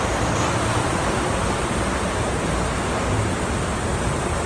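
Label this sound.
rushing water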